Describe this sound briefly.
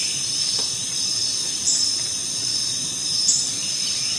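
Insects singing outdoors: a faint, steady high-pitched trill.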